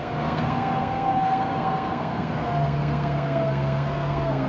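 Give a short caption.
Heavy diesel engines of ten-wheel dump trucks running, with the engine note and a higher whine rising and falling as one truck pulls to free the other from the mud.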